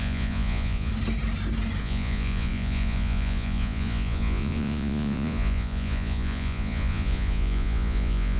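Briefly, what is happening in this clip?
VW Gol 'quadrado' engine running at idle just after a cold-morning start, heard from inside the cabin. The idle speed shifts a couple of times as the engine settles.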